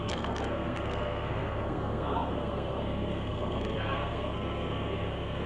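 Large coach bus idling: a steady low engine rumble, with faint distant voices behind it.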